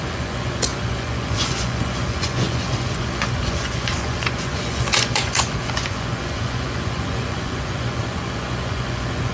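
Scattered light taps and clicks of washi tape strips being laid and pressed onto a spiral planner's paper page, over a steady low hum.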